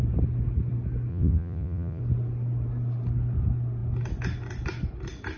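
52-inch Belmont palm-leaf ceiling fan running, its motor giving a steady low hum under the whoosh of the blades. About four seconds in the hum stops and a quick series of clicks and rattles follows.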